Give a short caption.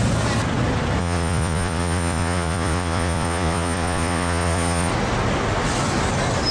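City buses and traffic running steadily with a low engine hum.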